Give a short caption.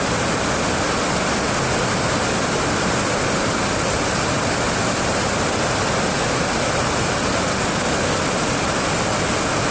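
River water rushing steadily over a low weir and down the rapids below it.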